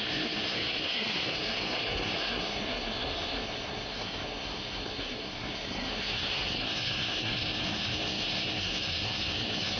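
Ocean surf breaking and foaming, a steady hissing rush of water that grows louder about six seconds in as a wave breaks.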